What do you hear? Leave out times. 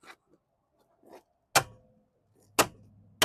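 Rubber mallet striking a plastic 15-inch wheel cover on a car wheel to snap its retaining tabs into place.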